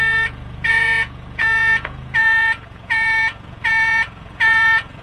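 Tipper truck's reversing alarm beeping steadily, about one and a half beeps a second, with the truck's engine idling underneath; the engine note drops about two and a half seconds in.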